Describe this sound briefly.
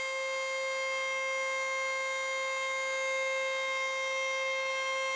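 ACA Screamer S-2 outdoor warning siren sounding its full-alert signal: one loud, steady held pitch with many overtones, neither rising nor falling.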